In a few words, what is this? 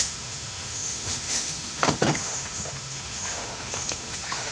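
raft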